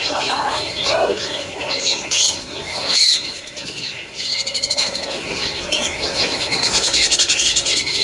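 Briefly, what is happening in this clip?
A chorus of caged songbirds in a bird shop: many short, high chirps and whistles overlapping.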